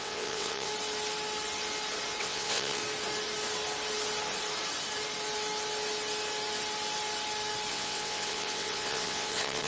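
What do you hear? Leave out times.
Induction melting furnaces running, giving a steady high hum over a constant hiss, with a few sharp knocks scattered through.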